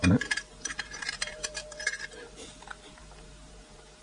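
Small metallic clicks and taps of hand-held parts and a thin tool on a Porsche transaxle's aluminium bellhousing while moly grease is dabbed onto the clutch release-fork pivot, with one louder knock just after the start. The ticks thin out after about two seconds.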